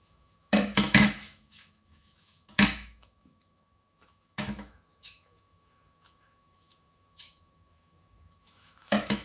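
Short, scattered taps and rustles of vellum and card being handled and set down on a paper trimmer, the loudest a cluster about half a second in and another knock near two and a half seconds in.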